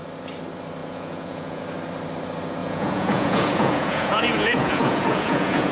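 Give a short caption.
Metalwork on a car's rear wheel arch.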